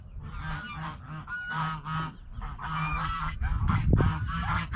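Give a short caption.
Domestic geese honking, with many short calls repeated and overlapping.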